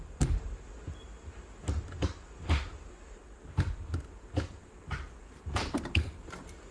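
Honda CRX manual gear lever being shifted back and forth through the gears: a quick, irregular series of sharp clicks and clunks as the short-throw shifter on new aluminum bushings snaps into each gate.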